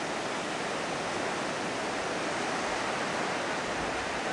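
Steady rush of ocean surf breaking and washing up a sandy beach.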